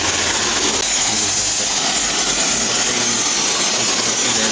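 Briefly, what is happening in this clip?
Pneumatic rivet gun hammering red-hot steel rivets into a steel plate joint: a loud, continuous rapid rattle, with abrupt shifts in tone a couple of times.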